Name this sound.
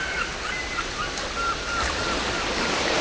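waves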